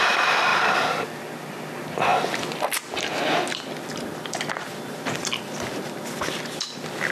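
Vaping: a loud breathy rush of air, about a second long, as a hit is taken from an e-cigarette. It is followed by softer breaths and small mouth clicks and lip smacks while the flavour is tasted.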